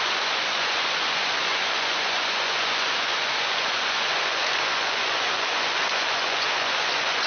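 Steady rushing outdoor noise, with a few faint clicks in the last few seconds.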